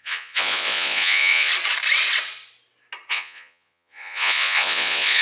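DeWalt DCF911 20V cordless impact wrench run twice with no load, about two seconds each time, its pitch wavering as the trigger is worked. Short clicks come before each run.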